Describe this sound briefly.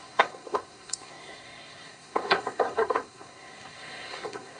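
Metal ER25 collet chuck body being handled and tried against the threaded spindle nose of a Myford Super 7 lathe: irregular small metallic clicks, taps and short scrapes.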